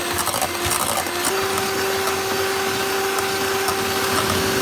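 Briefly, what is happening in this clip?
Electric hand mixer running steadily, its twin beaters creaming butter and sugar in a stainless steel bowl.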